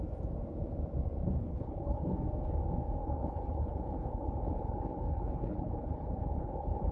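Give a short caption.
Car driving slowly, heard from inside the cabin: steady road and engine rumble, with a hum that shifts in pitch a few times.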